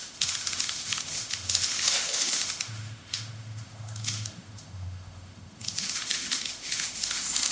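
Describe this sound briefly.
Thin plastic packaging bags crinkling and rustling as a radio's accessories are handled and unwrapped. There are two long stretches of crinkling with a brief lull between them.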